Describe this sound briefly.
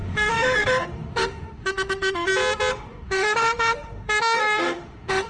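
Multi-tone telolet horn on a bus playing a tune in quick, short notes.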